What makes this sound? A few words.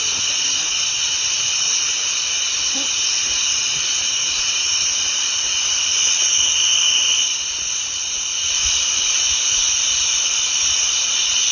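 frogs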